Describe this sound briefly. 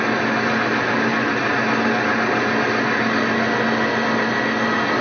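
Bandsaw running steadily and cutting a block of scrap wood, with a constant motor hum and a few held tones.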